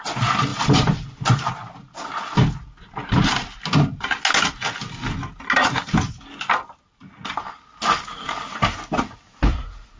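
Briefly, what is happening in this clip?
A large white cabinet being carried and bumped out of a small room: a string of irregular knocks, thumps and scrapes.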